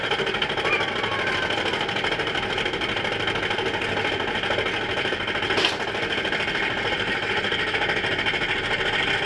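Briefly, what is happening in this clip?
Mine-train roller coaster being hauled up a lift hill: a steady, fast mechanical clatter of the lift chain under the cars.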